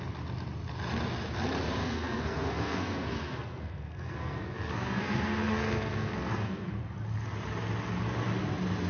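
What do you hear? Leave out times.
Demolition derby cars' engines revving hard, the pitch rising and falling again and again.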